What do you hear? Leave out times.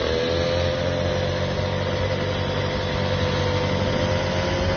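Small engines of stand-up motor scooters running steadily under way.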